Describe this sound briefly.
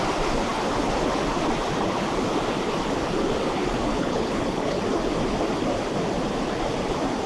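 Mountain river rushing over rocks, a steady, even noise.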